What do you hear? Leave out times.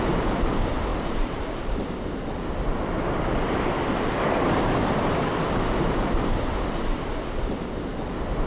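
Heavy ocean surf: big waves breaking and churning into whitewater.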